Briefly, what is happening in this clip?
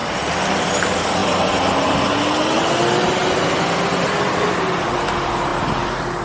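A motor vehicle passing the cyclists on the road.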